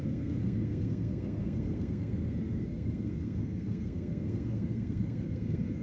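Airliner cabin noise heard from a window seat over the wing on approach to landing, flaps extended: a loud, steady low rumble of engines and airflow with a faint steady high whine.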